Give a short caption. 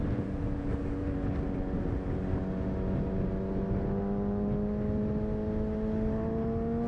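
Suzuki sport bike engine running at highway cruising speed, heard from the rider's seat over steady wind rush.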